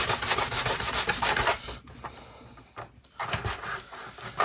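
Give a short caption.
Sandpaper rubbed back and forth by hand along the cut edge of a white sheet, trimming the edge of a model railway platform.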